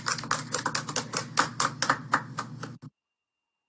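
A small group clapping hands, fast and uneven, which cuts off suddenly about three seconds in.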